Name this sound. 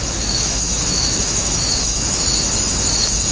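insect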